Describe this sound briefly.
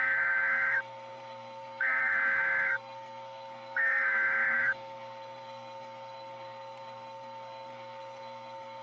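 Emergency Alert System tones.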